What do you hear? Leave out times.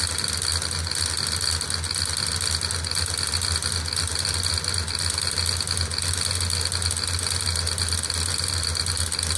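Custom CoreXY 3D printer printing a Benchy at about 600 mm/s with 80k acceleration: the stepper motors and belts drive the toolhead in rapid back-and-forth moves. They make a steady, dense machine buzz with a strong low hum and a high whine.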